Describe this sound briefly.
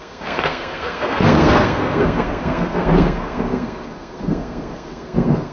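Thunder.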